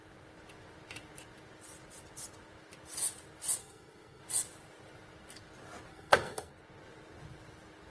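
Several short hisses of an aerosol spray can firing through its straw nozzle onto a rusted, seized bolt, the main ones coming about a second apart. About two-thirds of the way in comes a single sharp knock, the loudest sound.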